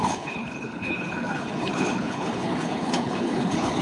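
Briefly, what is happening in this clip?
Sydney Light Rail Alstom Citadis low-floor tram passing close by on a curved junction, its steel wheels rumbling on the rails. Thin high-pitched wheel squeals rise and fade at several points.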